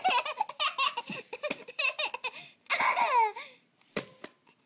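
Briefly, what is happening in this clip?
A toddler laughing in repeated bursts of giggles.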